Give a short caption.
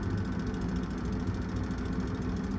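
Large engine of heavy machinery running steadily at a constant speed.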